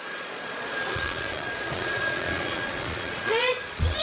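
Vacuum cleaner running steadily: an even rush of air with a thin high whine from the motor.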